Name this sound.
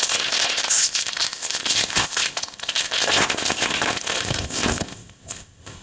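foil wrapper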